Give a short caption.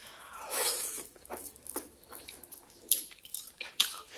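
A person chewing and biting into a grilled chicken wing, with scattered short, sharp wet mouth clicks and smacks.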